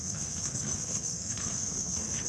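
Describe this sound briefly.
Steady high-pitched drone of insects, over a low steady rumble, with a few faint footsteps on wooden planks.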